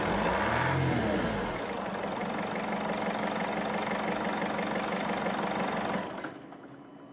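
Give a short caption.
Mercedes common-rail diesel engine running just after being started.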